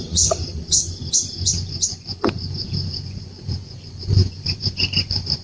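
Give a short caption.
Insects calling in a tropical forest.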